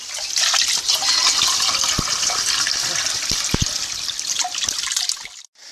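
Spring water pouring from a stone spout into a metal mug and splashing into a stone basin, a steady rushing splash that breaks off about a second before the end. A few sharp knocks cut through it.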